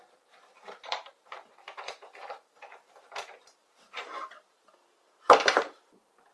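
Plywood jig being handled and shifted on a wooden workbench: a series of light knocks and scrapes, with one louder bump near the end.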